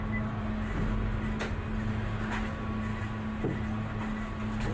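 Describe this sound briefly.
A steady low machine hum, with a few short knocks and clinks from handling at a stainless-steel dough mixer bowl.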